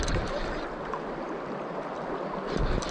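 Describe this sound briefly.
River water flowing and lapping close to the microphone as a steady rushing.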